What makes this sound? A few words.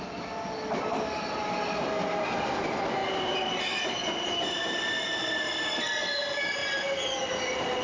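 electric train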